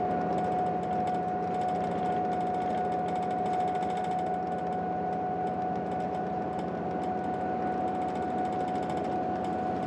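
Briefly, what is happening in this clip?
Inside an articulated diesel transit bus cruising at steady speed.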